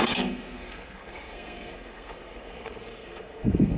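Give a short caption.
Dishes and a dishwasher's wire rack being handled.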